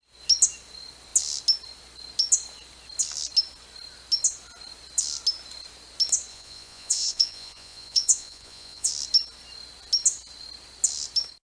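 Hummingbird giving sharp, high chip notes that fall in pitch, mostly in quick pairs about once a second, over a thin steady high whine.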